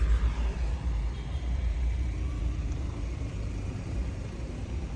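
Road traffic noise: motor vehicles running past with a steady low rumble.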